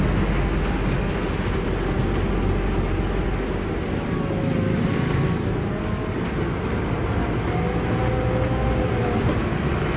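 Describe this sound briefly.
Cabin noise of a Scania K280UB city bus running on compressed natural gas, under way: a steady drone of engine and road noise, with a faint whine that rises and falls.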